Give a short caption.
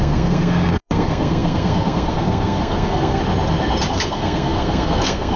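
Diesel railcar running along the track, heard from the driver's cab: a steady engine drone with scattered clicks of the wheels over the rail joints.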